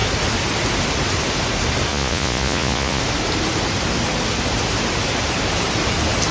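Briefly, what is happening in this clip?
Heavy rain pouring down steadily: a dense, even hiss.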